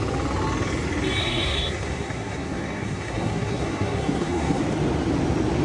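Steady rushing roar of a waterfall's falling water, with a brief high-pitched tone about one and a half seconds in.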